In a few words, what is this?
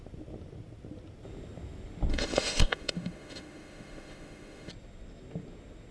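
click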